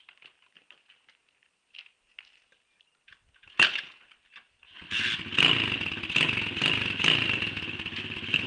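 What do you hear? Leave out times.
A 140 cc pit bike's single-cylinder four-stroke engine.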